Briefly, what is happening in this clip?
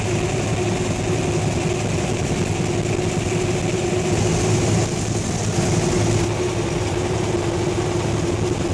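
UH-1 Huey helicopter lifting off and flying away.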